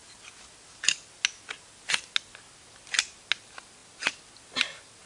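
Ferro rod (fire steel) struck again and again with a metal striker: a quick, uneven run of about a dozen short, sharp scrapes, each throwing sparks at cotton-pad tinder to start a campfire.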